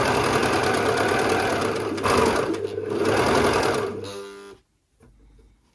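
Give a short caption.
Overlocker (serger) running fast as it stitches a seam in jersey knit fabric.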